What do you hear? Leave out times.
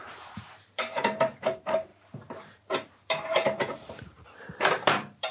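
Metal hand tools and motorcycle front-wheel parts clinking and knocking: a string of sharp, irregular metallic strikes, many with a short ring, as the front axle is worked into place.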